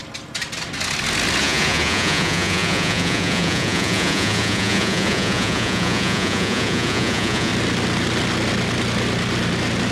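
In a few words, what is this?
aircraft engine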